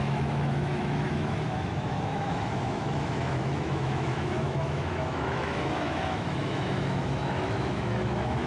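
Several BriSCA F1 stock cars' V8 engines running hard together as the cars race round the oval, a steady loud drone that rises and falls slightly as they go through the bends.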